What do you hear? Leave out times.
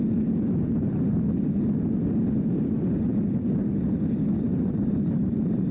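Triumph Tiger 800 XC motorcycle's three-cylinder engine running steadily under way, with road and wind noise.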